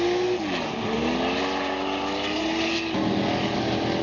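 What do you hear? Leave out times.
Two drift cars, one a Nissan Silvia S15, revving hard in a tandem drift, engine pitch repeatedly rising and falling with throttle stabs and gear changes over tyre squeal.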